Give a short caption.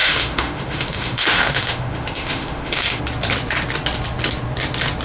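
Foil trading-card pack wrapper crinkling as it is torn open and the cards are slid out, in a series of short crackles.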